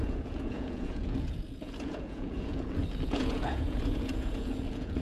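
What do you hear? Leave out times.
Mountain bike rolling over a packed-dirt forest singletrack: a steady rumble of the tyres on the dirt, with the bike's drivetrain and frame rattling and clicking a few times over bumps.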